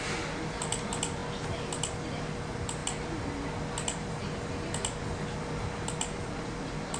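Computer mouse button clicked over and over, about once a second, each click a quick double tick of press and release. A faint steady hum runs underneath.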